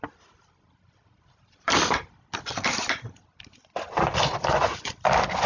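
Crackling and rustling from a cardboard baseball card box and its packaging being handled and pulled apart close to the microphone, in irregular bursts that begin about two seconds in.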